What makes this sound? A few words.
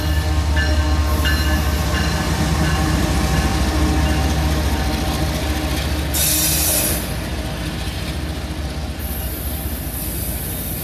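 freight train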